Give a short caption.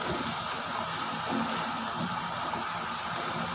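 Urad-dal and dill fritters (garelu) deep-frying in hot oil in an iron kadai: a steady sizzle.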